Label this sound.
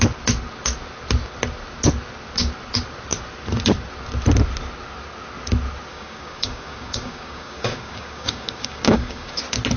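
toy packaging and bricks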